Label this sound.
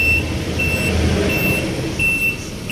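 reversing alarm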